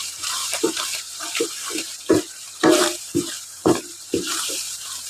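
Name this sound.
stirring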